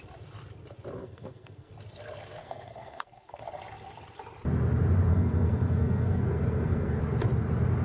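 Water poured from one plastic cup into another, with a faint pitch rising as the cup fills. About four and a half seconds in, it gives way abruptly to a loud, steady rush of wind on the microphone, with a thump in it.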